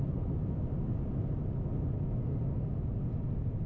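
Airbus A320 cockpit noise on the landing rollout just after touchdown: a steady, loud, low rumble of engines, airflow and wheels on the runway.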